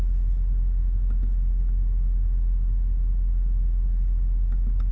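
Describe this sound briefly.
Electric seat-adjustment motors of a Mercedes-Benz S-Class (W221) whirring in short runs as the door-mounted seat switches are pressed, with switch clicks between them. A steady low cabin rumble runs underneath.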